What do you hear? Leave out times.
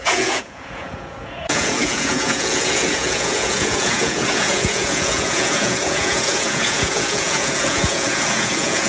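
Flow CNC waterjet cutting through thick rubber: the high-pressure jet makes a loud, steady hiss with a rasping edge.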